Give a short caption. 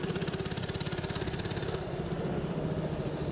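A 97cc Baja mini bike's small single-cylinder four-stroke engine running loud as the bike is ridden.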